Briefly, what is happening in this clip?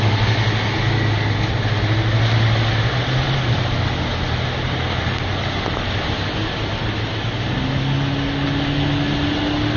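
Engines of small wooden outrigger fishing boats running steadily.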